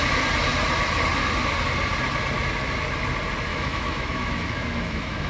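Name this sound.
bus engine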